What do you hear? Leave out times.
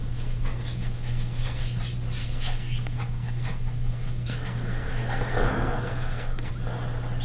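Paintbrush dabbing and stroking gouache onto sketchbook paper: a run of short, soft scratchy strokes. A steady low hum runs underneath.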